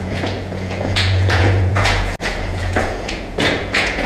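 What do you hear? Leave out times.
Hurried footsteps and scuffs on concrete stairs, with irregular knocks and thuds, over a low drone that comes and goes.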